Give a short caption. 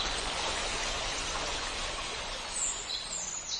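Nature ambience.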